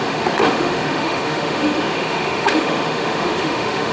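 Two sharp clicks of small metal parts being handled (an air hose reel's inlet fitting and a pair of snap ring pliers), the louder one about half a second in and the other past the middle, over a steady low hum.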